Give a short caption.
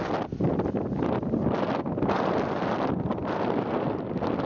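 Wind buffeting the microphone, a dense low rumble with gusts.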